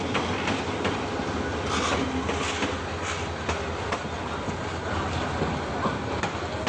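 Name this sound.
train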